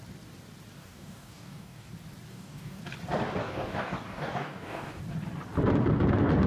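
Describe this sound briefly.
A long roll of thunder over steady rain.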